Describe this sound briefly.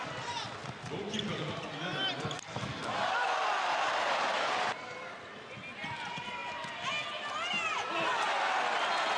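Handball match sound from court level: a handball bouncing on the indoor court over steady arena crowd noise, which swells loudly several times.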